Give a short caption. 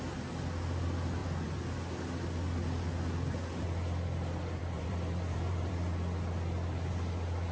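Car ferry Harukaze under way: the steady low drone of its engines under a continuous rushing noise of wind and passage, the low hum swelling and easing slightly.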